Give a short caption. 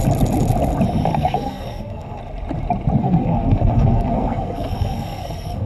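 A scuba diver breathing through a regulator, heard underwater.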